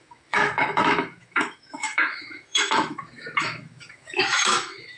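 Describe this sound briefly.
Irregular metal clanks and clinks, some ringing briefly, as the reconditioned ball joint on a Daihatsu Taruna lower control arm is worked by hand to test it after repair.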